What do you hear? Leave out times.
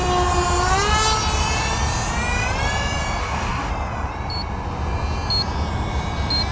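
Twin electric ducted fans of a BlitzRCWorks SR-71 Blackbird RC model jet whining in flight.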